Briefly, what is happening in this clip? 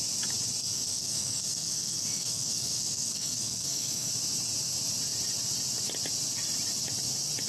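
Steady, high-pitched chorus of insects buzzing without a break.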